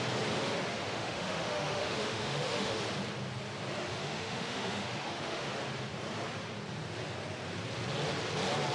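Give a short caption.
Several full-size demolition derby pickup trucks' engines running and revving together, their pitch rising and falling, in a loud, continuous din.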